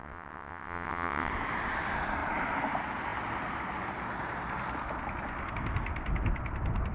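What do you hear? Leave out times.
Road traffic.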